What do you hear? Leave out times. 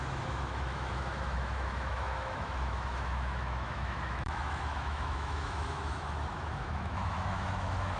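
Steady highway traffic noise: tyres and engines of cars and tractor-trailers passing, with a strong low rumble.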